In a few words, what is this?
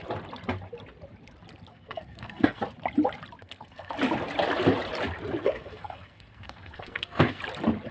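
sea waves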